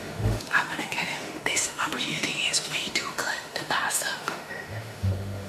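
A woman whispering in short phrases, breathy and without full voice.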